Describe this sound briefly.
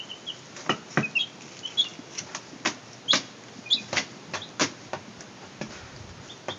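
Week-old Brahma chicks peeping softly, short high chirps scattered throughout, with frequent sharp taps and rustles from the chicks pecking and scratching in grass-clipping bedding.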